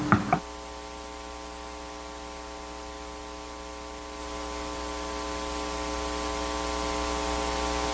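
Steady electrical hiss and buzzing hum from the broadcast's audio line or open microphone, after two short clicks under half a second in; the hiss grows slowly louder through the second half.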